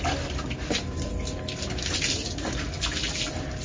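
Water splashing and sloshing in uneven bursts while a puppy is bathed, with a plastic dipper scooping water from a bucket.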